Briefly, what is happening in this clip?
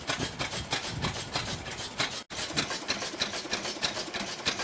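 A 2¼ hp Petter Handyman single-cylinder paraffin oil engine running steadily, with a fast, even mechanical clatter.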